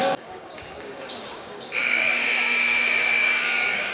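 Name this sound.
scoreboard buzzer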